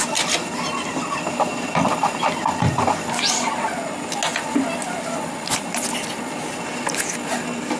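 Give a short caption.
Scattered clinks, knocks and scrapes of a foil baking tray and serving utensils against metal and a plate.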